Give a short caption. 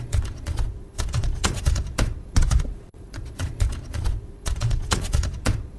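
Typing on a keyboard.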